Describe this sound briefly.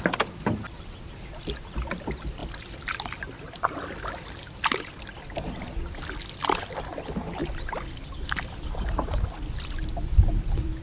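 Irregular light knocks, clicks and creaks of wood and bamboo.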